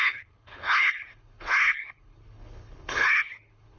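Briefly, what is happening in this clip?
Duck quacking: short, loud quacks repeated over and over, often in quick runs of two or three.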